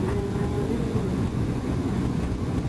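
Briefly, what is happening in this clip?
Steady cabin noise of a Boeing 737-800 on final approach, a low, even roar of its CFM56 turbofans and airflow heard from a window seat. Faint voices are heard beneath it in places.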